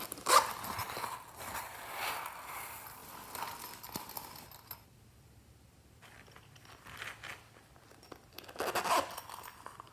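Zipper of a small silicone pouch being pulled open in quick rasping strokes, followed by small beads spilling out onto slime in a glass dish. The zipper is worked again about eight and a half seconds in.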